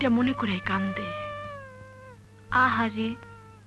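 A woman's voice in short bursts, with one long, high-pitched call held for over a second and gliding slowly down between them.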